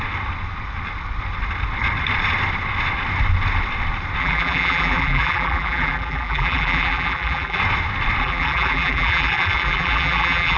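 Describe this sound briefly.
Wind rushing over the microphone of a camera riding on a racing bicycle, with tyre and road noise underneath.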